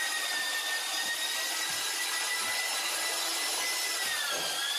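Handheld electric paddle mixer running as it stirs stove-laying mortar in a bucket: a steady motor whine that dips in pitch briefly near the end.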